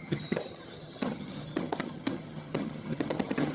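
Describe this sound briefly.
Aerial fireworks bursting: irregular sharp bangs and crackles.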